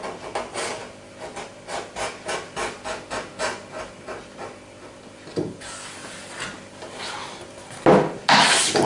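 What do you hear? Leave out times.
Edge beveler scraping along the cut edge of a piece of leather, shaving off a thin strip to round the sharp edge. There are a few longer rasping strokes first.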